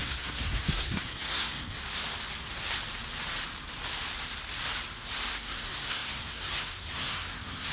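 Footsteps crunching through a deep layer of dry fallen leaves, about two steps a second, as a large dog and its walker move through them, over a steady low rumble.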